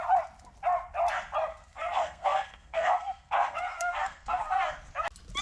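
Beagle hound baying, a steady run of loud, rapid barks at about two a second that breaks off about five seconds in.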